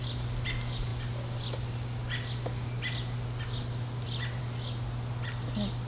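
A bird chirping repeatedly, a short high chirp about every three-quarters of a second, over a steady low hum.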